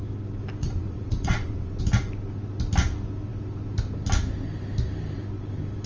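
Computer mouse button clicking about a dozen times at uneven spacing, sharp and light, over a faint steady low hum.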